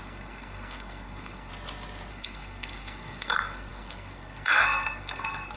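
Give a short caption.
Two small dogs eating from plastic plates on a tile floor, the plates knocking and scraping on the tiles with faint ticks throughout.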